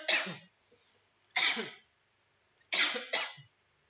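A man coughing three times, about a second and a half apart: a double cough, a single cough, then another double cough.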